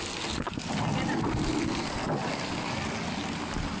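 Steady rushing noise of water running down a water-park slide, with wind buffeting the microphone as the rider slides down carrying the camera.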